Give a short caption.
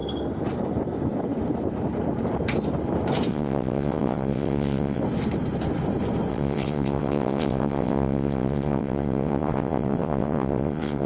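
Long-reach excavator's diesel engine running under load as the boom and bucket scrape and level soil.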